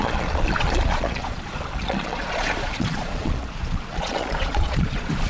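Wind buffeting the microphone out on the water, a low uneven rumble around a small fishing boat.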